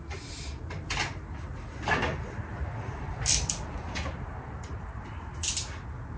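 A few scattered short knocks and rustles of handling over a low steady hum, in a small room.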